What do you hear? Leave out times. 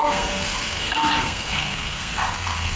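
A metal spatula stirs and scrapes chicken pieces through spice paste frying in oil in an aluminium wok, over a steady sizzle. Repeated scrapes and clinks run throughout.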